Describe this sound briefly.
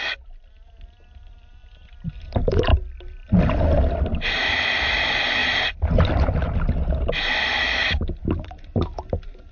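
Diver's breathing regulator heard underwater: three long loud bursts of exhaled bubbles, with quieter clicks and knocks between them.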